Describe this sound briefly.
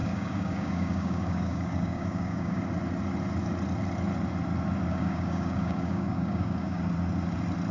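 Combine harvester's engine running steadily while harvesting rice: a continuous low hum with no change in pitch.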